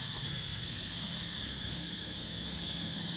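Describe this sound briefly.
Steady, high-pitched outdoor insect drone that holds the same pitch throughout.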